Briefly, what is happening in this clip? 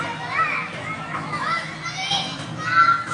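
Macaques calling.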